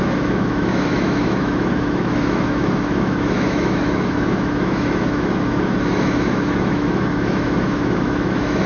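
Steady low hum made of several pitches, with a layer of hiss, unchanging in level; a faint soft swish recurs every two to three seconds.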